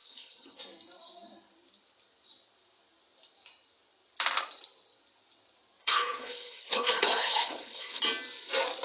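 A steel spoon stirs sliced onions in hot oil in a steel pot, scraping and clinking against the metal over a sizzle. It starts about five and a half seconds in, after a faint, mostly quiet stretch broken by one brief noise near the middle.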